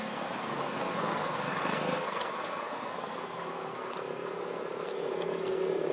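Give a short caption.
Motor vehicles driving past on a road one after another.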